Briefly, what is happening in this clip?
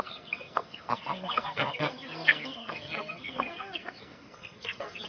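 A flock of chickens clucking and calling while feeding, many short calls overlapping.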